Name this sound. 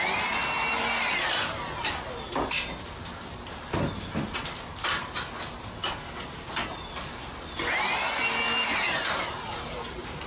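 power tool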